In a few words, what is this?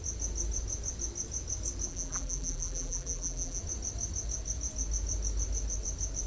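insect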